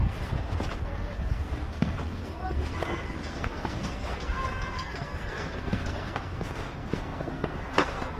[IIIV+tdr] - Osnovna škola Jelena Ćetković
Belgrade, Serbia, 17 November